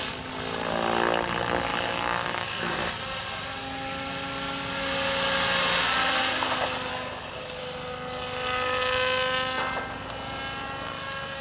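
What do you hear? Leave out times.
HD-750 electric RC model helicopter on a 12-cell LiPo flying 3D aerobatics. The whine of its rotor and motor glides up and down in pitch, with a rushing blade swish, and it swells and fades several times as it manoeuvres.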